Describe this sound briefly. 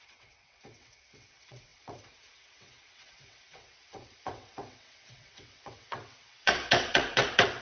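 Wooden spatula stirring and breaking up minced pork in a frying pan, with soft irregular knocks against the pan over a faint sizzle.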